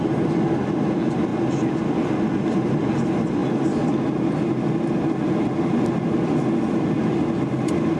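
Steady, loud cabin noise of a Ryanair Boeing 737-800 in flight: the jet engines and airflow over the fuselage, heard from a window seat as an even, unbroken low rumble.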